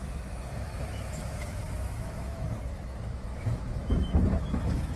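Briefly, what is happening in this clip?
Caterpillar crawler bulldozer's diesel engine running under load as its blade shoves a huge boulder across dirt.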